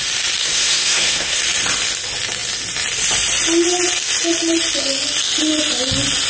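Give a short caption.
Meat skewers sizzling as they sear on a hot griddle pan, a steady frying hiss.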